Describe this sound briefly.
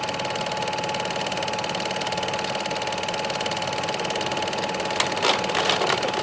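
A small machine running steadily with a constant whir and hum. It starts abruptly.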